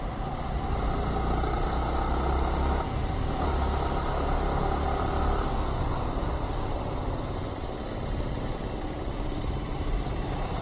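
Yamaha R15 sport bike's single-cylinder engine running under way, heard from the rider's seat over steady wind and road noise; its note holds for the first few seconds, dips briefly about three seconds in, then fades back into the road noise as the bike slows.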